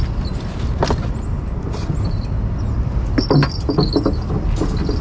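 Fishing gear being packed into a car boot: a few knocks and metallic clatters as the metal rod holders and boxes are handled, over a steady low rumble.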